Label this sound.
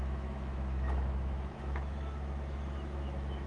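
backhoe loader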